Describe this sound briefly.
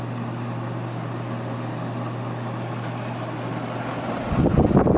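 View Fan ceiling fan running, its motor giving a steady hum.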